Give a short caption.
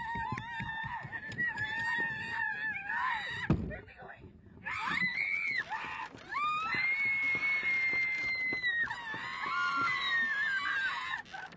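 People screaming in fright inside a car: long, high-pitched screams.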